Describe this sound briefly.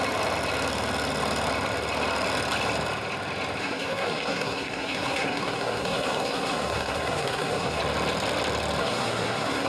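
Bench drill press running while its bit bores into spalted beech, with a steady motor hum underneath.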